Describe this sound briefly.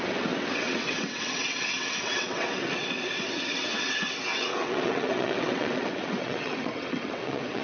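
Class 229 diesel-hydraulic locomotive running as it approaches and passes at the head of a passenger train.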